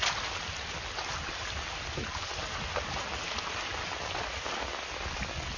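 Steady rain falling: an even hiss over a low rumble of wind on the microphone.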